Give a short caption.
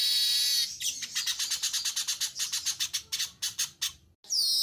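Weaver birds calling.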